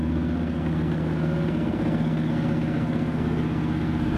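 Kawasaki Vulcan 1600 Mean Streak's V-twin engine idling through Vance & Hines offset aftermarket pipes, with a steady, fast, even pulse. It shuts off near the end.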